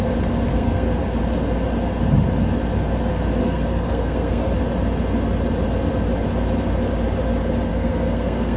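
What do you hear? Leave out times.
Steady mechanical hum with several constant tones over a low rumble, holding unchanged throughout; no rain or thunder stands out.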